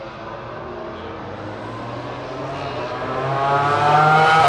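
Racing motorcycle approaching at high revs, its engine note faint at first and growing steadily louder from about three seconds in as it nears.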